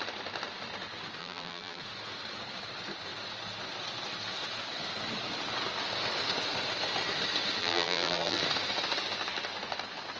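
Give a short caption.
Hornby OO-gauge Coronation Scot model trains running on the layout's track, their wheels and electric motors making a steady running noise.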